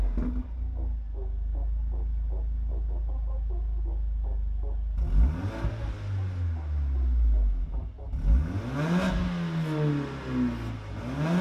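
Mercedes-AMG A45's turbocharged 2.0-litre four-cylinder through an Armytrix turbo-back exhaust with sports cat, valves closed. It has just been started: the start flare settles into a steady idle, then from about five seconds in it is revved three times, each rev rising and falling in pitch.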